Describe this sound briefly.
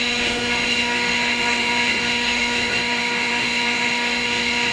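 The electric motor and propeller of an E-Uhu radio-controlled model plane running at a steady speed, heard from on board: a steady whine of several tones that holds the same pitch throughout.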